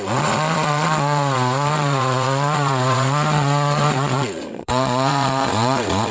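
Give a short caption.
Yamamax Pro mini chainsaw's small two-stroke engine idling.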